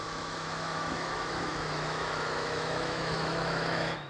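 Modified off-road 4x4's engine running hard at steady high revs under load as the vehicle climbs a steep dirt slope, loud and close. It cuts off abruptly near the end.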